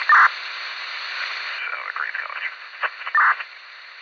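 Police two-way radio: a short two-note chirp as it opens, then a thin band of static with a faint garbled voice, a second chirp about three and a half seconds in, then steady hiss.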